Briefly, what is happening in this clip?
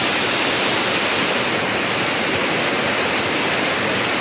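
Waterfall cascading over rocky steps: a steady rush of white water splashing over stones. Its tone shifts abruptly a few times.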